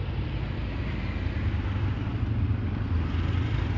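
Small engines of three-wheeled auto-rickshaws running on the street, with the rumble growing a little louder near the end as two of them drive past close by.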